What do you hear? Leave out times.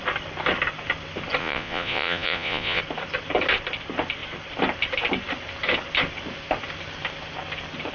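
Footsteps of a group of soldiers coming down stone stairs.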